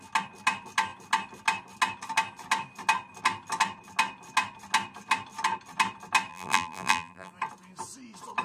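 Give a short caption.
Hand ratchet clicking rapidly and evenly as it undoes a brake caliper carrier bolt, each click with a slight metallic ring.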